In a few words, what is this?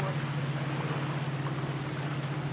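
boat engine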